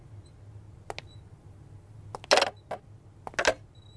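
A few light, short clicks and taps at irregular intervals over a faint steady low hum.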